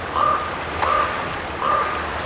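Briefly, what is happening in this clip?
Cars pulling up and stopping.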